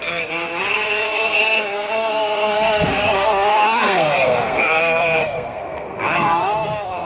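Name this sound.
RC car engine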